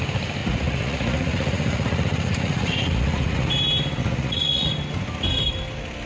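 Motorcycle and scooter engines running as they pass through traffic on a wet street, under a steady wash of road noise. A run of five short, high beeps comes in about two and a half seconds in and ends near the end.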